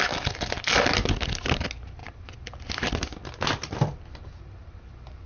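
Trading-card pack wrapper crinkling as it is torn open and the cards pulled out, in two spells of crackly noise over the first four seconds.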